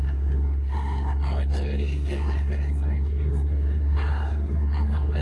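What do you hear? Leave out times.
Steady low drone of a car's engine and tyres heard from inside the cabin while driving. Women's laughter and chatter run over it.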